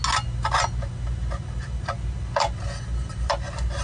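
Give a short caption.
Vintage aluminum egg poacher being handled and reassembled: a dozen or so light, irregular clinks and taps of its thin pan, poaching cup and lid knocking together.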